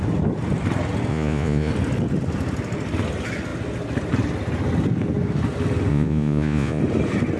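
Wind buffeting the microphone over the steady running of a Yamaha Lander 250's single-cylinder engine as the motorcycle rides along.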